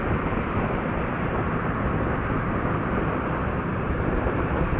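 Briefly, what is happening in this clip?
Honda Pridor 100cc motorcycle on the move at a steady speed: its single-cylinder four-stroke engine running under a steady rush of wind and road noise, with traffic around.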